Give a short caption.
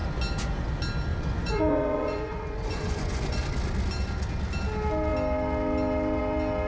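After a faint stretch of quiet outdoor ambience with a thin steady high tone and light rustles, a diesel passenger locomotive passes a grade crossing, sounding its chord horn in four blasts (long, long, short, long), the standard warning for a crossing. Its engine rumbles underneath and the crossing bell rings rapidly.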